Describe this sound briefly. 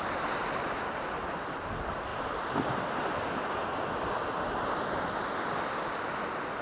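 Shallow surf washing and sloshing around a sit-on-top fishing kayak and a wading angler's legs, with wind buffeting the microphone.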